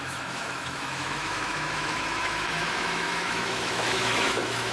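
Boat engine idling with a steady low hum, with a light click near the end.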